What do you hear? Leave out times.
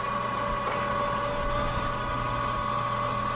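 Grizzly metal lathe taking a heavy cut in an 8620 steel gear forging: a steady whine from the lathe's drive over the noise of the cut, the machine working hard under the load.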